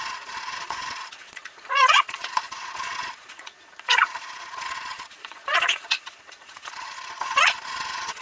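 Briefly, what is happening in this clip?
Scattered short scraping and clicking sounds as a lathe tool scribes index lines into an aluminium collar and the spindle is turned by hand.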